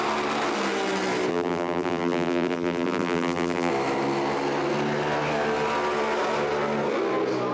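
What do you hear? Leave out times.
Engines of two vintage racing motorcycles running hard as the bikes race side by side through a dirt-track turn, a loud, steady engine note that shifts slightly in pitch.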